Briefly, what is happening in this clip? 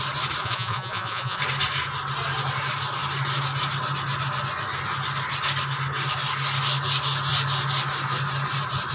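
Sanding of a scooter's body panel: continuous rough rubbing with a few brief breaks, over a steady low hum.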